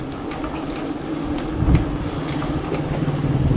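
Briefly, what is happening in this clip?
Road traffic.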